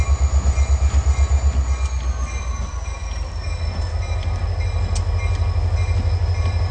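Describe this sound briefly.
A diesel freight locomotive and its train run past at close range, with a steady low engine rumble.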